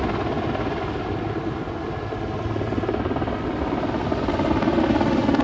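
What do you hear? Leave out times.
Super Puma twin-turbine transport helicopter flying a display pass.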